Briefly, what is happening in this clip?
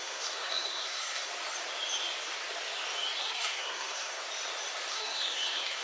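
Small rocky forest stream running and splashing in a steady rush, its low end filtered out. Several birds sing short, high notes over it throughout, in an evening chorus.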